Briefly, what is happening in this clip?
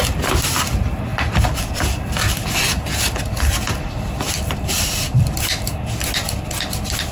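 Kitchen scissors snipping through thin slices of raw pork belly. The sharp snips come irregularly, one after another, some much louder than the rest.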